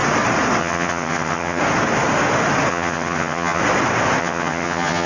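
Floodwater rushing along a town street in a steady, even roar, turning brighter about four and a half seconds in.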